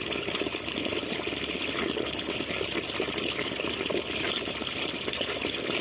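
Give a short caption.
Water from a garden hose pouring steadily into a shallow muddy puddle in a dirt irrigation channel, with a continuous splashing gush.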